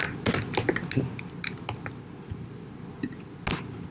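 Keystrokes on a computer keyboard: a quick run of taps in the first second or so, a few scattered ones, then a single louder keystroke near the end.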